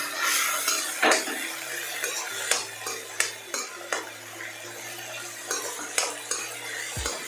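Stir-frying in a steel kadhai: a metal utensil scraping and clinking irregularly against the pan as sauce-coated paneer and vegetables are stirred and tossed, over a light sizzle of the food frying.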